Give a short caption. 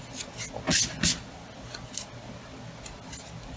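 Scattered short clicks and rustles of hands fitting a braided non-slip elastic band onto a metal duck-bill hair clip under a ribbon bow.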